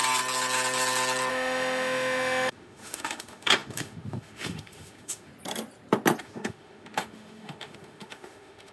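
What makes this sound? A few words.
table saw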